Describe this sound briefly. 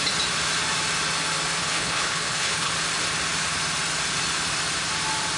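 Large sawmill band saw headrig cutting through a monkeypod (rain tree) log as the carriage feeds it past the blade: a loud, steady mechanical whir of saw and machinery.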